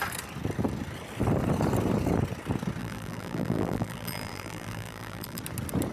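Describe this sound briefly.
Mountain bike riding down a dirt forest trail, heard from the rider's camera: tyre noise and the bike rattling and knocking over bumps.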